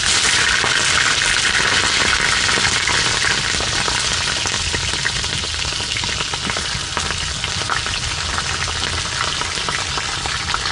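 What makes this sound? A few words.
frying food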